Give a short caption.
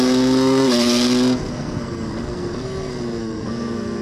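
Racing superbike engine heard from onboard.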